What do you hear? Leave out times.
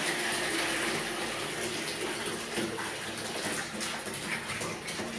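Pump-fed water spraying from a shower hose into a bathtub.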